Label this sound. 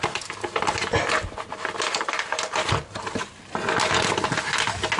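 paper packaging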